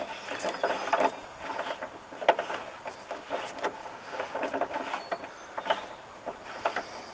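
Socket ratchet clicking in irregular short runs as a loose nut holding the headlight assembly is backed off through a socket on a long extension.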